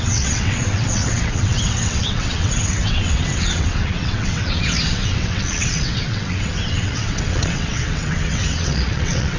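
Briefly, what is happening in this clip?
Small birds chirping in short, scattered calls throughout, over a steady low rumble.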